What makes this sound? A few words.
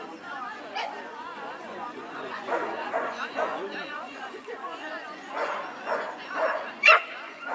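dog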